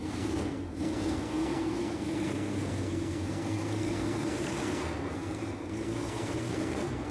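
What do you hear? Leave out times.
Vintage motorcycle engine running at a steady, fairly even speed as the bike rides round the wooden wall of death, with only slight rises and falls in the note.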